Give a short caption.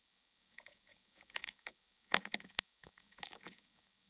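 Stand-up paddle strokes in calm river water: faint scattered drips and clicks.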